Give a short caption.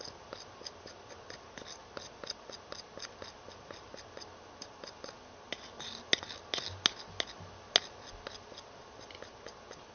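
Small plastic spatula scraping sauce off the rim of a plastic bowl into a tiny plastic bottle: a run of faint, quick scrapes and ticks.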